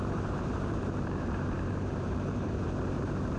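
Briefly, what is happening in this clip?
Sea-Doo Spark personal watercraft's three-cylinder Rotax engine running steadily under way at cruising speed, a loud, even drone that holds the same pitch throughout.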